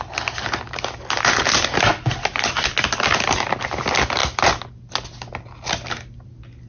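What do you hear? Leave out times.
Plastic packaging crinkling and crackling as a metallised foil pouch and an inner clear plastic bag are handled and torn open.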